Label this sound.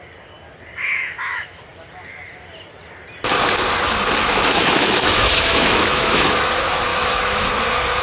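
bird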